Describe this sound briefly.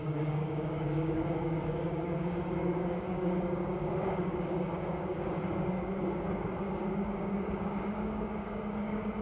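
Copenhagen Metro train running through a tunnel.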